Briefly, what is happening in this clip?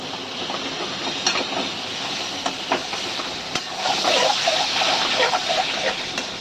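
Chopped tomatoes sizzling in a hot metal kadai while a metal ladle stirs them, scraping and clinking against the pan.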